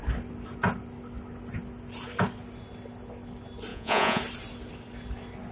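Cab noises of a Hong Kong double-decker tram over a steady low hum: two sharp clicks about a second and a half apart, then a short burst of hiss about three and a half seconds in.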